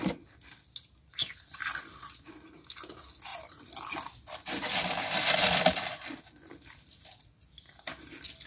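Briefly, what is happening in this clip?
Close-up crunching and chewing of thin, flaky freezer frost, in irregular bursts.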